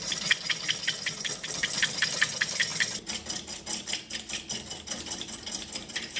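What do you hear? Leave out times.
Gouge cutting a spinning willow bowl blank on an Omega Stubby wood lathe, a steady hiss of shavings coming off.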